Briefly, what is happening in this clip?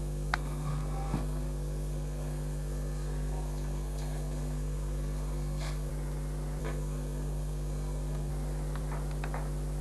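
Steady electrical mains hum with its overtones, with faint scattered ticks and rustles from hands handling wire and fabric petals.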